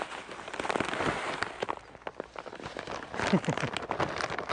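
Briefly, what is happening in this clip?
Granular starter fertilizer pouring from a plastic bag onto potting soil, a dense crackling patter mixed with the bag crinkling.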